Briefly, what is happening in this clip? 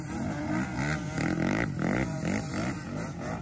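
ATV engine running under throttle, its pitch rising and falling as it revs up and eases off.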